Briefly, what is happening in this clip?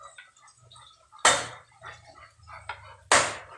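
Cleaver chopping thin firewood sticks on a round wooden chopping block.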